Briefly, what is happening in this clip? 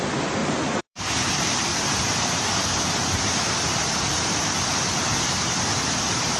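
Fast-flowing flash-flood water rushing down a street, a steady loud rushing noise.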